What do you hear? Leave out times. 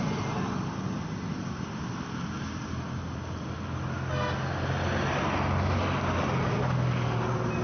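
Road traffic noise: vehicles running.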